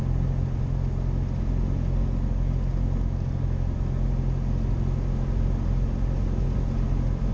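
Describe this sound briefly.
Single-engine Cessna's piston engine and propeller droning steadily, heard inside the cockpit.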